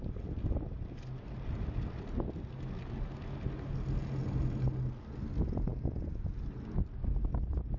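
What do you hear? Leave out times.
Wind buffeting the microphone of a camera mounted low on a moving bicycle, with frequent knocks and rattles from the bike and the unsprung camera mount jolting over the road.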